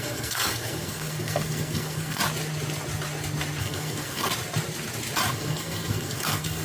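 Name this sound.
knocking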